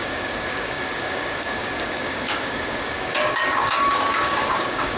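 Electric forge blower running steadily with a hiss and a thin whine. A little over three seconds in comes a quick run of sharp metallic clinks and scrapes with a short ringing tone, as metal is knocked about in the brake-rotor fire pot.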